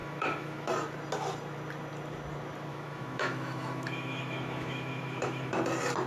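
Metal spoon clinking against a drinking glass and an aluminium pudding pan while scooping pudding into the glass: scattered sharp clinks, three in the first second and a half, one a little after three seconds and a cluster near six seconds, over a faint steady low hum.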